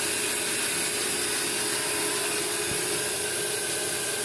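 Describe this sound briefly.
Vacuum cleaner running steadily with a constant whine, drawing air through a LEGO four-cylinder overhead-cam vacuum engine whose plastic parts clatter and rub as it runs at about idle speed.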